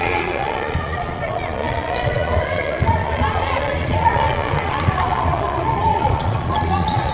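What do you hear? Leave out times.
Basketball game play on a hardwood gym floor: a ball bouncing in scattered knocks, a few short high squeaks, and continuous voices of players and spectators echoing in the large hall.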